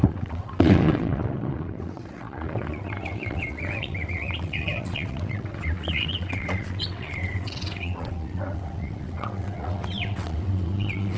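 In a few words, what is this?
fireworks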